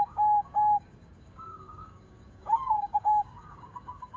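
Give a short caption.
White zebra dove (perkutut) cooing: soft coos between loud runs of short, evenly spaced staccato notes, with four such runs.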